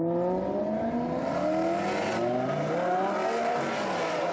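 Lamborghini Gallardo Spyder's V10 accelerating hard away from a standstill, its pitch climbing, dropping back at an upshift about halfway through, then climbing again.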